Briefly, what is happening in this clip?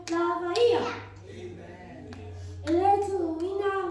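A young boy's voice through a microphone, reciting in a steady, chant-like rhythm.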